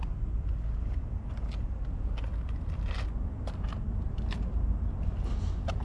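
Steady low rumble with scattered light clicks and crackles.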